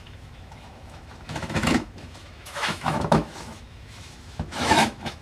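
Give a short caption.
Cardboard shipping box being opened by hand: irregular scraping, tearing and rustling of tape, plastic and cardboard, with a few sharp knocks as the flaps are handled.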